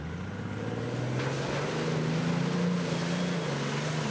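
A four-wheel-drive wagon's engine pulls steadily as it drives across dirt toward and past the listener. The engine note rises a little and grows louder as the vehicle nears, with tyre and wind noise building.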